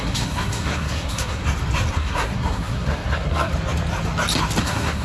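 A dog panting close to the microphone in quick, uneven breaths, over a steady low rumble of wind on the microphone.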